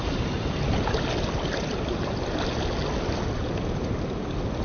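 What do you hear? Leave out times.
Fast, shallow river current rushing and splashing around a wader, a steady roar of moving water with a heavy low rumble.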